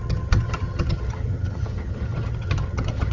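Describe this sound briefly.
Typing on a computer keyboard: irregular runs of keystroke clicks with short pauses between them.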